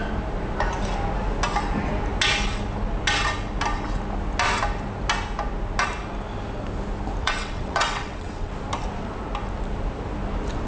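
Cutlery clinking and scraping against a plate in short, sharp strokes, roughly one or two a second, as someone eats. A steady low hum runs underneath.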